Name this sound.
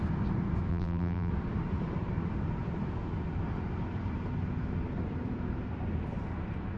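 car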